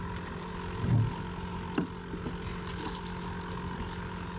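A steady mechanical hum runs underneath a few handling noises in the boat: a soft knock about a second in, a sharp click at about two seconds, and another knock near the end as the minnow bucket and dip net are handled.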